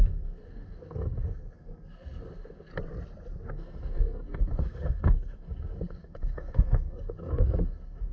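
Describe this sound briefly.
Kayak paddling: the paddle blades dip and splash in uneven strokes, and water sloshes and laps against the hull.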